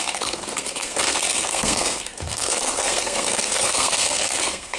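Clear plastic packaging crinkling and rustling as a packed saree is handled and pulled out of its bag, with a single sharper knock a little under two seconds in.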